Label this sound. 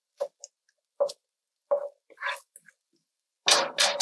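spatula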